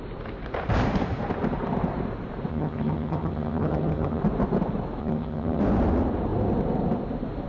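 Heavy rain pouring steadily, with a sharp thunderclap about half a second in that rolls on as a long low rumble, swelling again later.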